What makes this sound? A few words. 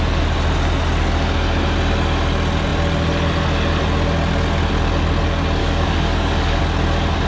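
tractor engine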